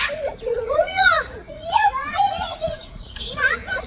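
Young children's high-pitched voices, calling out and squealing in short bursts as they play.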